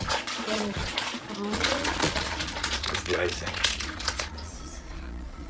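Plastic packaging crinkling and crackling in quick, irregular bursts as the wrapped pieces of a gingerbread house kit are handled and unwrapped.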